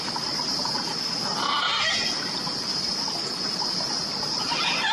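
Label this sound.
macaw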